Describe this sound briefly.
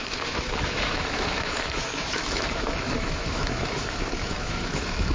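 Mountain bike rolling down a dirt trail: tyres crunching over dirt and stones, with scattered clicks and knocks from the bike and a low rumble.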